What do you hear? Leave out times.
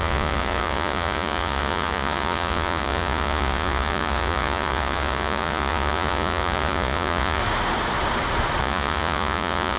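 A car driving slowly, a steady low engine and road hum.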